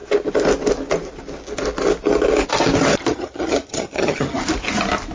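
Utility knife slitting the packing tape on a cardboard shipping box, an irregular scratchy cutting and rasping of blade on tape and cardboard that is busiest about halfway through.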